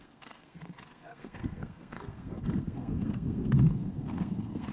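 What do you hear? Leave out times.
A horse galloping past on turf.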